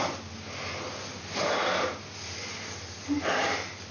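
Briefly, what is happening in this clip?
A person breathing heavily.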